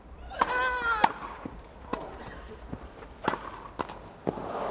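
Tennis rally: the sharp pocks of racquets striking the ball, about six hits a little under a second apart. One hit about a second in comes with a player's shriek that rises and falls in pitch. Crowd applause breaks out near the end, as the point ends.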